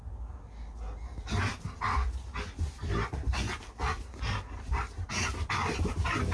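Alaskan Malamute panting hard in quick, even breaths, about three a second, starting a second or so in, while spinning after its tail.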